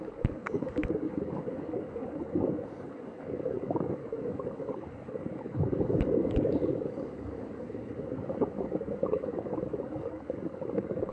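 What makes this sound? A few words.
scuba regulator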